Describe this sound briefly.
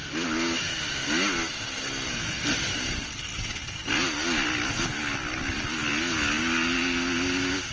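Motocross bike engine ridden hard, revving up and easing off over and over.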